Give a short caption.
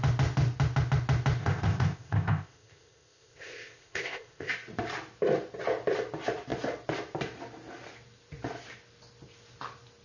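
A metal spoon knocking and scraping quickly inside a plastic bowl of akara bean batter.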